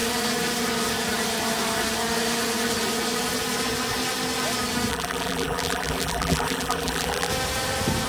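Homemade X-UAV Talon VTOL drone flying overhead: the steady buzzing hum of its electric motors and propellers, its pitch wavering slightly. A few bumps of wind on the microphone come late on.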